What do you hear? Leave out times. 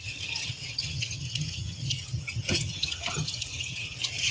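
Vegetable fritters deep-frying in hot oil in a wok: a steady sizzle with scattered crackles, and the scrape and tap of a metal spatula turning the fritters in the oil.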